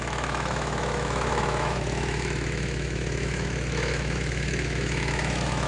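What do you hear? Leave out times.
Wood chipper's engine running steadily, with an even, unbroken drone.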